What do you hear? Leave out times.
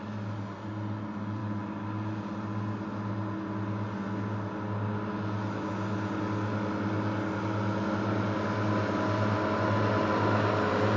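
New Holland tractor engine running steadily under load, growing louder as it approaches.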